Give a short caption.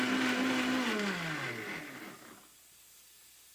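Electric blender motor running steadily while blending tomatoes.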